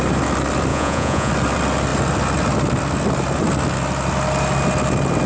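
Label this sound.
tractor engine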